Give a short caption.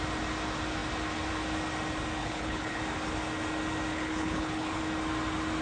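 Rhino-Mat all-in-one floor mat wash and dry machine running with a steady mechanical hum and a thin high whine while a mat is fed through it.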